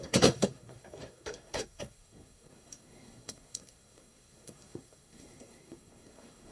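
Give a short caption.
Light clicks and knocks of a heavy battery cable and its metal crimped ring lugs being handled and moved, with soft rustling.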